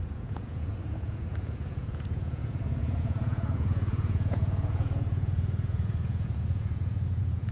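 Low, steady hum of a motor engine, swelling from about two and a half seconds in and easing off again, with a few faint clicks.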